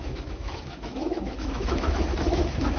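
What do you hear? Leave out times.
Domestic pigeons cooing steadily inside a loft.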